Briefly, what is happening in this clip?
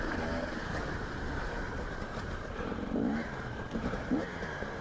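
Dirt bike engine, heard from on the bike itself, revving up and falling back again and again as it rides a motocross track, over steady wind noise.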